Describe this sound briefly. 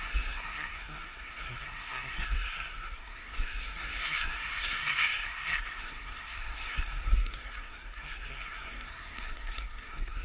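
Snowboard sliding and carving over fresh snow: a steady hiss that swells and fades with each turn, with wind rumbling on the microphone.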